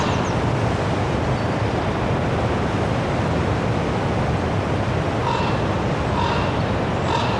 Pamphill, Dorset, UK - The spirit of King Arthur trapped in a Raven
I thought I was recording a Raven on Badbury Rings but a friend found a book recently that tells that King Arthurs Spirit was trapped in a raven there. If his spirit lives on, here it is captured in sound.